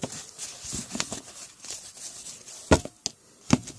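A stack of 1989 Topps football cards being handled and squared up by hand, with soft cardboard rustling and, about three seconds in, a few sharp taps.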